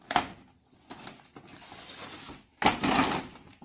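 Paper bag and plastic packaging rustling and crinkling as a boxed set of Christmas baubles is pulled out of the bag by hand. A short knock comes just after the start, and the loudest rustle comes near the end.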